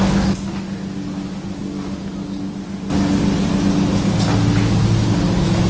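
A steady low machine hum with a few fixed tones, growing louder about two and a half seconds in, with a short rush of noise right at the start.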